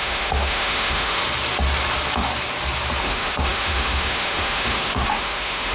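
Dried shrimp, garlic scapes and walnuts sizzling in a frying pan as a spatula stirs them, the little water just added to the seasoning cooking down. A handful of sharp taps of the spatula against the pan stand out over the steady sizzle.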